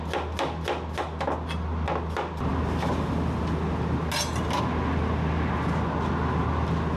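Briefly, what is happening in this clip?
Kitchen knife chopping garlic on a cutting board: scattered cuts.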